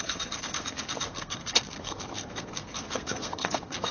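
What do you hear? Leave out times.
17 mm ratcheting box wrench clicking as it spins the top nut off a Koni rear shock absorber's shaft.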